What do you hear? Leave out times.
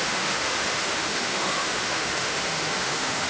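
Water of a shallow, rocky stream running over and between stones: a steady, unbroken rush.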